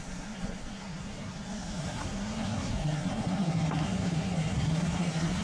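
Steady low droning hum of a mass of honeybees over the open hive, swelling about halfway through, with a few light clicks and knocks.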